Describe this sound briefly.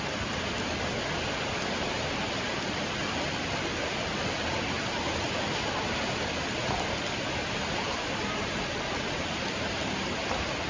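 Steady rain falling on a wet concrete yard, an even hiss of drops splashing on the flooded pavement.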